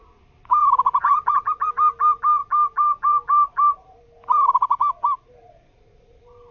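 Zebra dove (perkutut) singing: a quick rolling opening that runs into a long string of about a dozen evenly spaced 'kuk' notes, then a second short rolling phrase about a second later.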